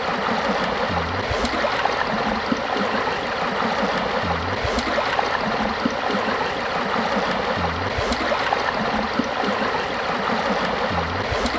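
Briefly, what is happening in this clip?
Steady rushing and babbling of stream water.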